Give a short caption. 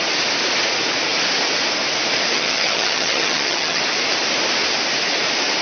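River whitewater rushing steadily through a standing wave and hole. It makes an even, unbroken hiss at a constant level.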